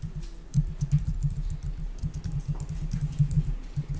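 Typing on a computer keyboard: a quick, uneven run of key clicks and key thuds.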